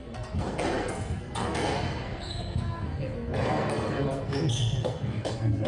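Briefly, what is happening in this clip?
Indistinct voices echoing in a squash court, with many scattered sharp knocks and taps and a few brief high squeaks.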